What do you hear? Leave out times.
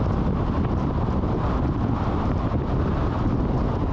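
Steady road and wind noise of a vehicle driving along an expressway at speed: an even, loud noise with most of its weight in the low end and no distinct events.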